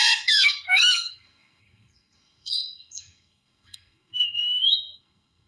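Indian ringneck parakeet calling: three loud, harsh squawks in quick succession at the start, a couple of short, softer chirps, then a drawn-out whistle that rises at the end.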